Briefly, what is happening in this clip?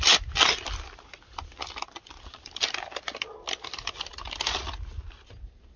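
Brown kraft packing paper crinkling and crumpling in irregular bursts as a shipping box is unpacked.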